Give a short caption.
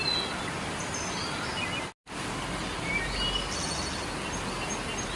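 Steady rush of a river flowing over rocks, with small birds giving repeated short, high chirps.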